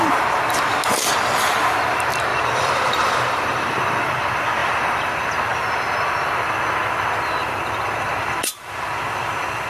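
A single rifle shot near the end, sharp and much louder than the steady outdoor hiss before it. The level dips briefly right after the report.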